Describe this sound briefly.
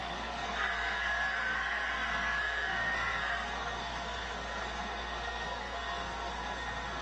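O-gauge model freight train of woodsided reefer cars rolling steadily along three-rail track, hauled by six MTH Premier Pennsylvania Railroad electric locomotives.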